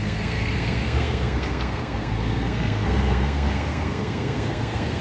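Road traffic at low speed: a small hatchback and then a panel van drive past, their engines making a steady low hum over general street noise.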